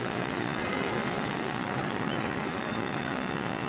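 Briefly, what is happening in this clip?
Indian Railways WAP-7 electric locomotive hauling a passenger train as it approaches: a steady rumble and rush of wheels on the track, with a faint high whine over it.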